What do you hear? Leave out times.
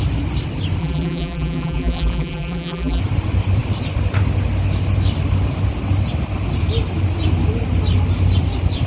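A steady, high-pitched insect chorus buzzing without a break, with many short chirps scattered through it, over a low rumble.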